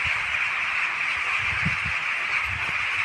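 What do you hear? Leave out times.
A huge flock of rooks calling all at once, a dense, unbroken din of cawing, with a few short low rumbles underneath.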